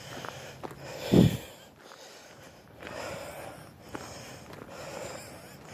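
A person breathing close to the microphone while walking, in a few long breaths, with one loud low bump about a second in.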